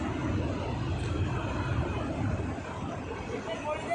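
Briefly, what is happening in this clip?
Steady, even rushing noise of a fast mountain river running over rocks nearby.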